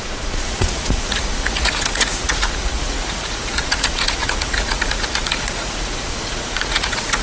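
Typing on a computer keyboard: irregular key clicks as a command is typed into a terminal, with one louder keystroke about a second in.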